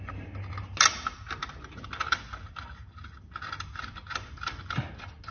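Thin sheet-metal engine shield being worked into place by hand behind a bracket, clicking and rattling against the engine's metal parts in short irregular clatters, with one sharp clack about a second in.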